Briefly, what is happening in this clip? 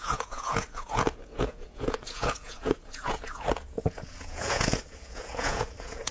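Close-miked crunching of foam ice being bitten and chewed: a dense, continuous run of crisp crunches.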